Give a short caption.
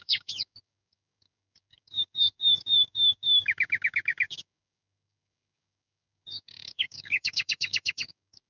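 A songbird singing three short phrases of rapid trilled notes.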